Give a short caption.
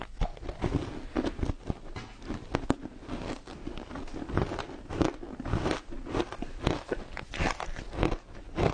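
Ice coated in matcha powder being bitten and chewed: a continuous run of close, rapid crunches and crackles.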